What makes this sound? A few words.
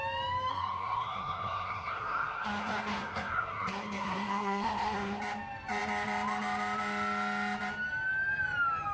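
siren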